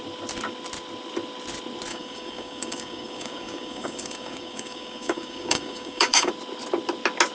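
Hands tearing open sweet peppers and picking out the cores and seeds on a wooden cutting board: faint crackles and small clicks, with a few sharper snaps near the end.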